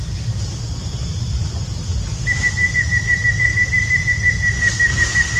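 A high, steady whistling call starts about two seconds in and goes on, pulsing about six times a second, over a steady high hiss.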